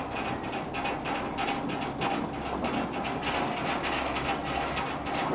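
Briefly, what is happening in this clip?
A house shaking in an earthquake: a continuous rattling clatter over a low rumble.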